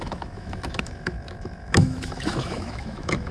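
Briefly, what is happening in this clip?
Pelican Catch PWR 100 sit-on-top fishing kayak on the water.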